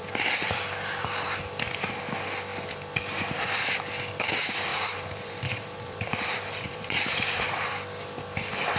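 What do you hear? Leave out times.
Fingers squeezing and crumbling damp, cola-soaked baking soda clumps.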